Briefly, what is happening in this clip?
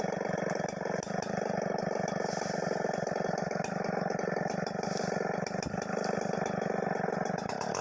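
Two-stroke chainsaw running hard while cutting into a log.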